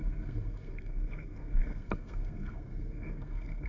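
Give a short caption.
Windsurf board sailing over choppy water: a steady low rumble of water rushing and slapping against the hull.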